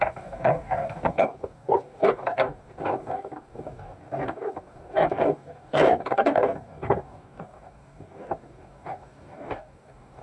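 Irregular knocks and clatter of a marine air conditioner's blower and duct collar being handled and fitted back onto the unit, with a cluster of louder knocks about five and a half to six and a half seconds in.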